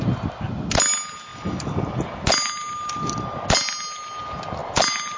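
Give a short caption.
Revolver shots fired one after another at steel plate targets.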